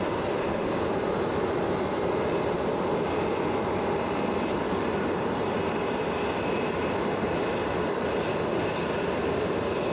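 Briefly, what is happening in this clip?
Aircraft jet engine running steadily: a continuous rush with a thin, high whine above it.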